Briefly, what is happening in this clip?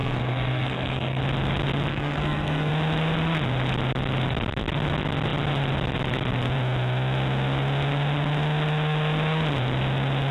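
Racing motorcycle engine heard onboard at high revs, its pitch climbing through each gear and dropping sharply at every gear change, about five shifts.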